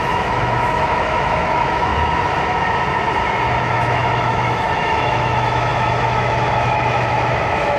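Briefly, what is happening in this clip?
A Los Angeles Metro rail train running at speed, heard from inside the car: a steady loud rolling rumble with high whining tones that drift slowly in pitch.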